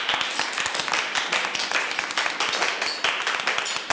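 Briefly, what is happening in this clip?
A small group of people applauding, many hands clapping quickly together.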